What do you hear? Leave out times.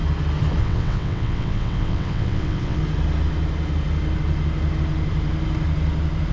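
Twin diesel engines of a Lagoon 450 F catamaran running steadily at about 2,200 RPM: a constant low drone over a steady hiss.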